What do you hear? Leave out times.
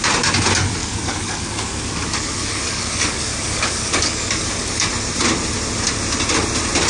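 Tractor-driven thresher running steadily while dry chickpea plants are fed in, with frequent sharp clicks and knocks over the machine's noise.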